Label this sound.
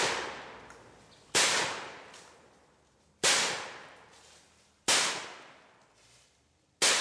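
shotgun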